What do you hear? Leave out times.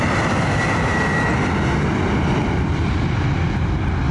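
Jet airliner's engines spooling up in a rising whine that levels off into a high steady whine. Loud, steady jet engine noise builds under it as the plane accelerates along the runway on its takeoff run.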